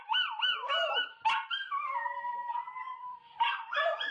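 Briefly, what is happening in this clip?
A miniature schnauzer and a beagle howling together in answer to a recording of their own howls, the overlapping howls wavering up and down in pitch.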